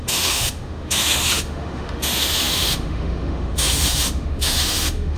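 Aerosol can of carburettor cleaner spraying in about five short hissing bursts, washing a motorcycle oil filter part.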